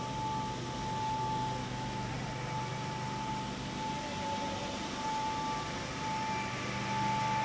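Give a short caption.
Plastic recycling pelletizing line running: steady machinery noise of extruder and motors with a constant high whine.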